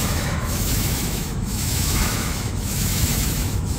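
Paint spray guns on extension poles hissing steadily as the ceiling is sprayed. The hiss dips briefly about once a second.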